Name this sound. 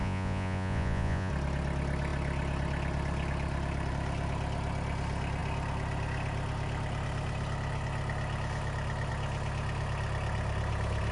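tractor engine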